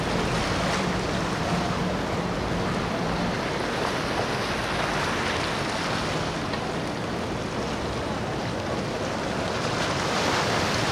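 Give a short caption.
Passing motorboats: a steady low engine drone over the rush and splash of their wakes on the water.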